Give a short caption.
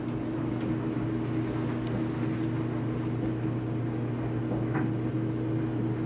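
A steady low mechanical hum, like a small fan motor, with a few faint clicks and light splashes in the water scattered through it.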